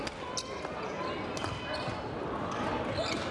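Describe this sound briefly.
Badminton rallies in a busy, echoing sports hall: court shoes squeaking on the wooden floor, with sharp racket strokes on shuttlecocks and a steady background of many voices.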